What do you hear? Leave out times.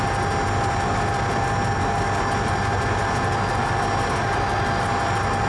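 Electric train running steadily through a long railway tunnel, heard from inside the train: a continuous loud rumble of wheels and running gear with a steady high whine on top.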